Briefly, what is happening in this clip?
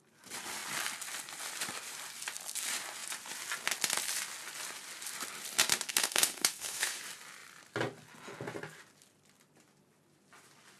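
Plastic bubble wrap crinkling and rustling as it is handled and pulled off a small cardboard box.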